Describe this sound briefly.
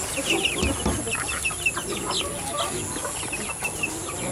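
Chickens: a flock of chicks peeping in many short high chirps.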